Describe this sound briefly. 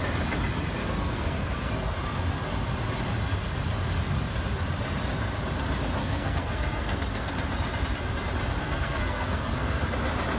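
Freight cars rolling past on the rails, a steady rumble with wheels clicking over rail joints.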